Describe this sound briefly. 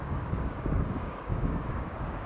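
Outdoor background noise: wind buffeting the microphone, giving an uneven low rumble with a steady hiss above it.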